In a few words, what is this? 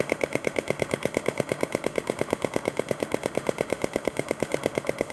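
model engine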